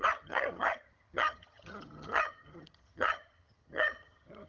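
Small puppy barking over and over in short, high yaps, about two a second.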